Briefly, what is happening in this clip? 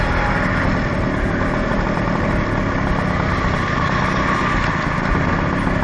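Suzuki motor scooter's small engine running while riding along a street.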